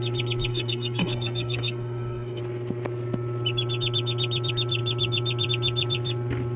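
A duckling peeping in rapid, high, evenly repeated calls, in two bouts with a pause of about two seconds between them.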